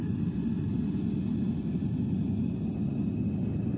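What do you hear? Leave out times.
Propane burner firing steadily into a small stainless-steel pot furnace, a loud, even, low rushing noise that holds unchanged. The furnace is at full heat, melting brass scrap in a graphite crucible.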